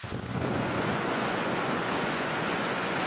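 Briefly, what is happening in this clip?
Electric arc welding on steel plate: the arc gives off a loud, steady noise.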